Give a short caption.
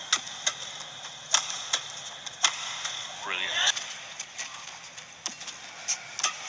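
Badminton rally.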